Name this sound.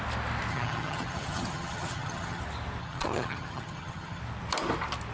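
knife chopping wood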